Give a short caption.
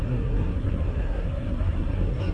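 VW Sharan 2.0 TDI four-cylinder turbodiesel, Stage 1 remapped, pulling under hard acceleration, heard from inside the cabin over road rumble. Its note climbs steadily in pitch and drops back a few times where it shifts up a gear.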